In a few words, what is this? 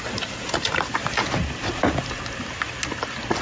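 pig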